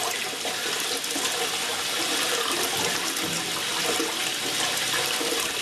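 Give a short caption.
Water churning and sloshing in an ultrasonic tank, with the transducers and liquid circulation running.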